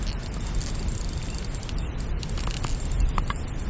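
Steady outdoor background noise with a low rumble on the camera's microphone, and a few light clicks about two and a half to three and a half seconds in.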